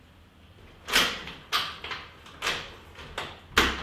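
A closed front door being worked from the other side: about six sharp clicks and clunks of lock and handle over some three seconds, each with a short echo in the hallway.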